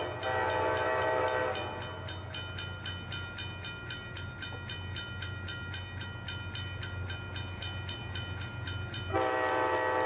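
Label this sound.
train horn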